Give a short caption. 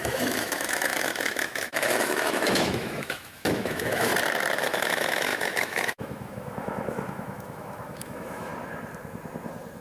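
Skateboard wheels rolling up and down a plywood mini ramp in repeated runs, with sharp clacks and knocks as the board pops and lands tricks.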